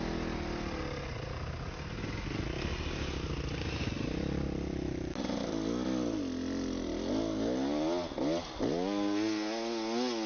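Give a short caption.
Enduro dirt bike engine revving up and down under the throttle.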